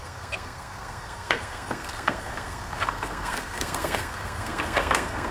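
Rubber weather stripping being pressed by hand into its plastic channel along the front of a BMW F30's engine bay: scattered soft clicks and rubbing, more frequent after the first second and a half, over a steady low rumble.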